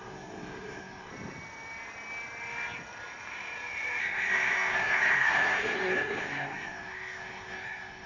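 Electric motor and propeller of a GWS Corsair radio-controlled model plane whining as it flies past. The pitch rises, peaks and loudest about five seconds in, then drops as it passes by.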